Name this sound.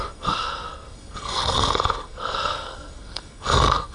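snoring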